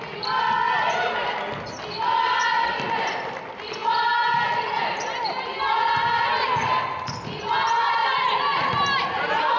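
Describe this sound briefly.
A basketball bouncing on a gym's hardwood floor during play.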